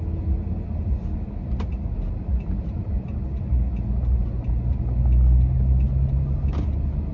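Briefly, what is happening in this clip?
Vehicle engine and road rumble heard from inside the cab in slow traffic.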